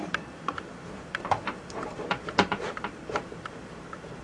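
Irregular small clicks and ticks of pliers working a rubber grommet through the mounting hole of a plastic PC fan frame, several a second, unevenly spaced.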